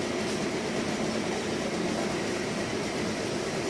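Steady low background hum with no distinct events.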